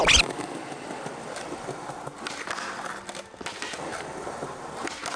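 A quick swoosh, then skateboard wheels rolling on a concrete skatepark surface, with a few sharp clacks from the board about midway and again near the end.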